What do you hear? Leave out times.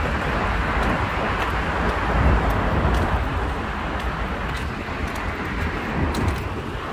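Road traffic going by.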